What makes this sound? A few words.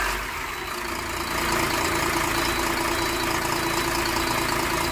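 truck engine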